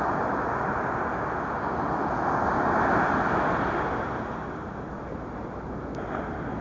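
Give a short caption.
Small ocean waves breaking and washing up a sandy beach.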